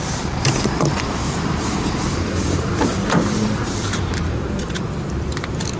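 A car door is unlatched and opened: a few sharp clicks from the handle and latch, over steady street traffic noise.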